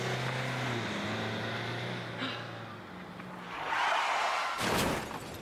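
Car engine running steadily as the car pulls away. About three and a half seconds in comes a brief high squeal, then a short loud rush of noise.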